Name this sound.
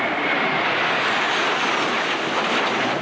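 jet aircraft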